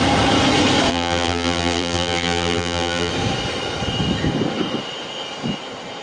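Container wagons of a long intermodal freight train rolling past on the rails, the wheels rumbling with a steady high whine. The sound fades away from about halfway through as the end of the train recedes.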